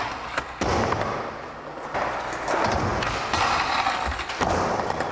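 A skateboard rolling on hard ground, with several sharp thuds and knocks of the board and trucks hitting the ground or an obstacle.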